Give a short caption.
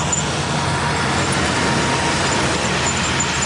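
Farm tractor running steadily as it tows a Barber Surf Rake beach cleaner across the sand, with a thin, steady high whine above the engine noise.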